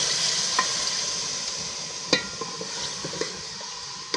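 Water poured into a sizzling chicken curry masala in an aluminium pot, setting off a loud hissing sizzle that slowly dies down. A metal ladle stirring the curry clinks sharply against the pot a few times.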